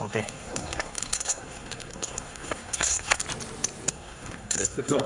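Poker chips clicking and clinking against each other at the table: an irregular stream of small, sharp clicks.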